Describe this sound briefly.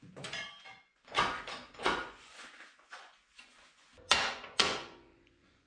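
Hammer blows on sheet steel: several sharp strikes, mostly in pairs with pauses between, each with a short metallic ring.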